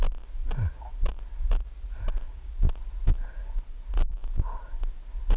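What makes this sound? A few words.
footsteps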